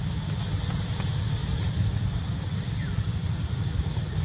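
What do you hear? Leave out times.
Steady outdoor ambience: a low rumble, like wind on the microphone, under a constant high insect drone, with a few faint short chirps.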